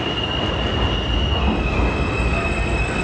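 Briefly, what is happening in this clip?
R160B subway train entering the station and braking to a stop, wheels rumbling on the rails under a high electric whine that steps between a few fixed pitches as the train slows.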